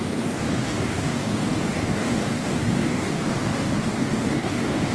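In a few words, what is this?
floodwater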